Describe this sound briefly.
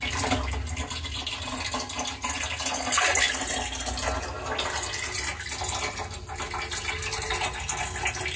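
Water splashing and sloshing in a plastic tub as a live fish is handled in it.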